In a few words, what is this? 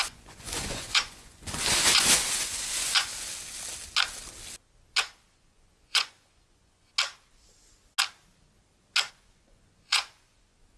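clock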